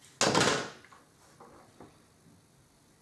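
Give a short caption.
Handling noises of small plastic model parts and tools being worked on a bench.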